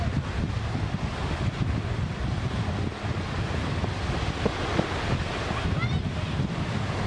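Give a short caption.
Small waves washing onto a pebble beach, with steady wind buffeting the microphone.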